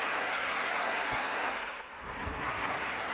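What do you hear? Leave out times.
Concert-hall audience applauding steadily.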